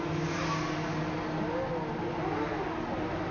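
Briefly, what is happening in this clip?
250cc racing motorcycles passing at speed, their engine notes rising and falling as each bike goes by.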